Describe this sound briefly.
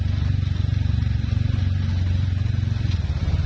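Motorcycle engine running as the bike rides along, its pitch rising and falling several times with throttle and gear changes.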